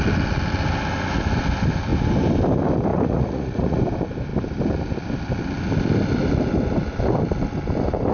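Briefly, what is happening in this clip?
International Hydro 100 tractor's diesel engine running as the tractor drives off and turns, with heavy wind buffeting on the microphone.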